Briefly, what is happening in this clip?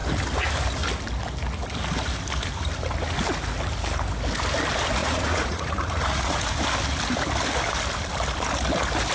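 Wet, irregular splashing and sloshing as a dog rolls and wallows in a muddy puddle.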